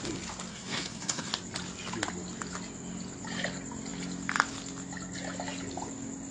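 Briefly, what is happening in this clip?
Water splashing and sloshing in a plastic bucket as a steel mug is worked among floating limes, with a few light knocks of the mug against the bucket. A steady low hum and a steady high tone run underneath.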